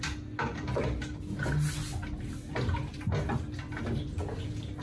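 Wooden spoon stirring meat, peanut butter and water in a stainless steel pot: liquid sloshing, with irregular knocks and scrapes of the spoon against the pot, over a faint steady hum.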